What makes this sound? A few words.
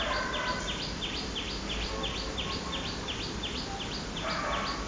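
chirping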